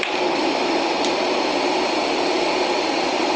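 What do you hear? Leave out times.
TIG welding arc tacking a steel patch panel onto a car body.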